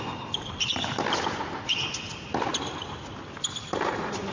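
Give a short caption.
Tennis rally on a hard court.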